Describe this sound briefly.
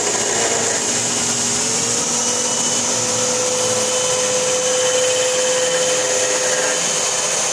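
A Ridgid table saw's dado blade running while a Hitachi drill spins a reclaimed red oak blank against it, the blade hogging the blank down to a round tool handle in one pass.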